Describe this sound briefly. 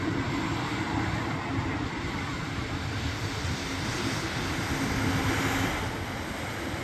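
Airbus A220's Pratt & Whitney PW1500G geared turbofans running at taxi power: a steady jet rush with a low droning tone that wavers slightly. This is the whale-like 'singing' these engines make when spooled above idle.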